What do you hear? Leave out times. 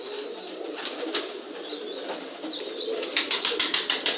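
Domestic pigeons cooing continuously, a dense overlapping murmur of low coos.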